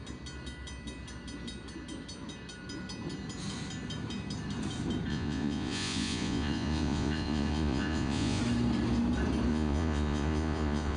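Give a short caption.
Mechanical level-crossing bell ringing with steady, evenly spaced strikes.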